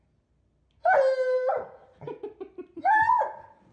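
A dog howling: after about a second of quiet, one loud drawn call, a few short yips, then a second, higher call near the end.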